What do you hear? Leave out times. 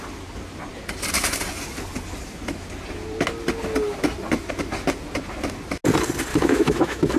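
Digging in dry, loose soil: short scraping strokes as the dirt is loosened and scooped.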